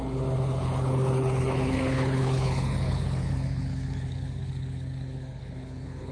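Grasshopper 329 zero-turn mower's big-block Vanguard V-twin engine running steadily under load while its deck mulches thick piles of dry leaves. A rush of leaves and debris swells as it passes close, about one and a half seconds in, then eases off.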